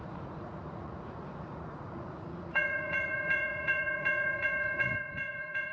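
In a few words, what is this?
freight train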